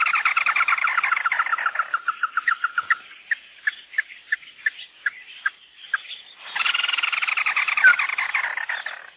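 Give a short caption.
Tikusan mata merah crake calls, male and female, as used to lure the bird.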